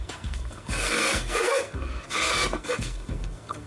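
A man breathing hard in a few loud, hissing breaths, pained by the burn of a super-hot chili pepper chip.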